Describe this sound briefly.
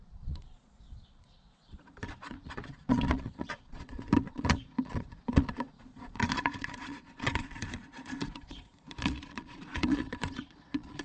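Handling noise: irregular clicks, knocks and plastic crackles as a mini water pump, its silicone tubing, side-cutting pliers and a clear plastic bottle are worked and moved about on a desk.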